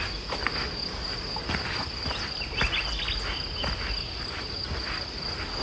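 Footsteps on a leaf-covered dirt trail, about two a second, under a steady high insect drone. Near the end the rush of a creek's small waterfall rises in.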